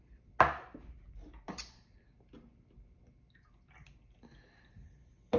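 Handling noise: a sharp knock about half a second in, a smaller one a second later, and another sharp knock near the end, with light clicks between.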